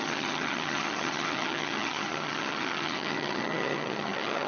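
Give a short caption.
Railway track tamping machines working: a loud, steady drone of engines and hydraulics with a faint held whine, broken by a few sharp metallic clanks.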